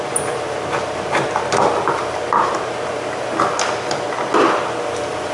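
Irregular small clicks and taps of hands and a screwdriver working at the plastic interior door trim panel of a Honda Accord, about eight in all, the loudest a sharper knock near the end, over a faint steady hum.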